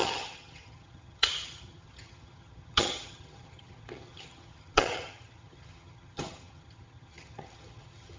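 Cowboy boots stamping on green grapes on a tile floor: about five sharp knocks as the steps land and crush the grapes, then a few lighter ones near the end.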